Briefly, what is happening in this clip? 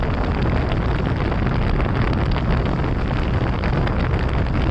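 A vehicle on the move with heavy wind buffeting the microphone: a steady, loud, deep noise with no let-up.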